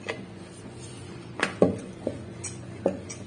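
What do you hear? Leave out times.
Rolling pin being worked over poppy-seed-coated dough on a wooden rolling board, giving irregular sharp clicks and knocks as pin and board shift, over a low steady hum.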